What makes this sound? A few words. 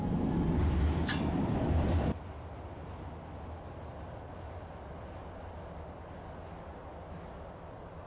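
train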